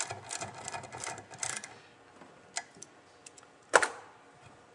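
Ratchet clicking in quick short strokes, about four clicks a second, as the spray gun's fluid tip is tightened, stopping about two seconds in. A few light clicks follow, then one loud knock about four seconds in.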